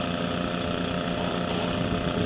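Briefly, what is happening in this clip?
Portable fire pump's engine running steadily at a constant pitch, pumping water into the laid-out hose lines during a wet attack.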